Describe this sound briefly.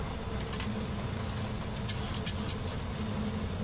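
Steady cockpit noise of a Boeing 737 climbing after takeoff: a continuous rush of engine and airflow noise over a low hum.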